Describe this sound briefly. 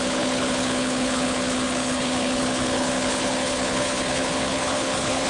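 Yamaha MT-125's 125 cc single-cylinder four-stroke engine running at a steady cruising speed, its note holding a nearly constant pitch, under a steady rush of wind noise.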